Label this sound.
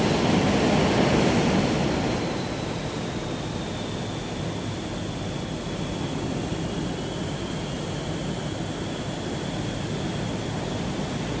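jet engine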